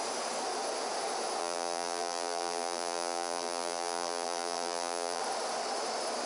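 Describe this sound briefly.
Steady jet engine noise with a thin high whine over a rushing hiss.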